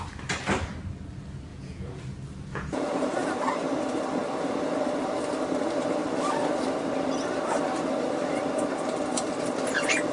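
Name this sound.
cast saw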